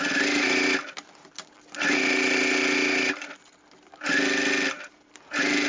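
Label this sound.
sewing machine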